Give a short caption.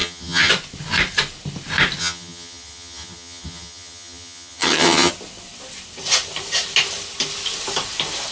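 Kitchen knife chopping peeled potatoes into cubes on a cutting board: irregular runs of sharp taps.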